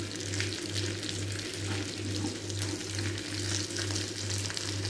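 Mutton chops frying in hot oil in a pan: a steady sizzle with fine crackling as the oil is spooned over them.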